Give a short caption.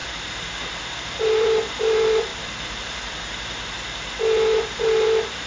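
Telephone ringback tone through a mobile phone's speaker, in the British and Irish double-ring pattern.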